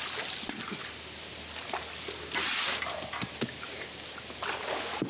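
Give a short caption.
Shallow water splashing.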